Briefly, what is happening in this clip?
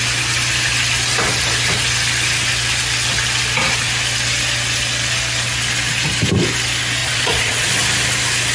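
Pieces of salted fish (makayabu) frying in oil in a nonstick pan, a steady sizzle. A few utensil clinks and knocks on the cookware.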